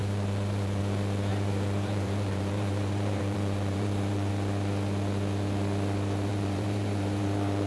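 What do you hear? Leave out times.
Steady drone of a propeller jump plane's engines heard from inside the cabin: a constant, even low hum with no change in pitch or level.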